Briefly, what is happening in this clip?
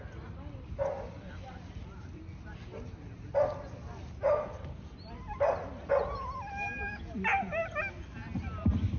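A dog barking in short, sharp barks.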